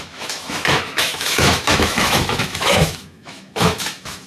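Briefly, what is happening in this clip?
Packaging being handled and unwrapped: irregular rustling and crinkling, broken by several short, sharp crackles or rips.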